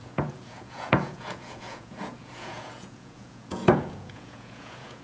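A knife saws through a thick toasted sandwich with a few crisp crunches of the crust, the blade knocking on the wooden cutting board. There is a second loud knock on the board about three and a half seconds in as the cut halves are handled.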